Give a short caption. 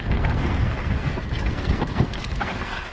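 Mountain bike descending a dirt forest singletrack: wind buffeting the helmet camera's microphone over the rush of tyres on dirt, with occasional sharp knocks and rattles from the bike over bumps.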